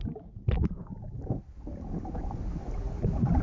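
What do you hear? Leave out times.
Underwater sound picked up by a submerged camera: muffled water movement with scattered bubbly clicks and ticks.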